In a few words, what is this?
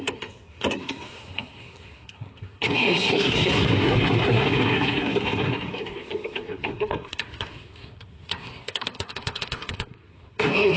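tractor engine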